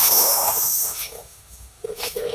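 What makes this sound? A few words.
paper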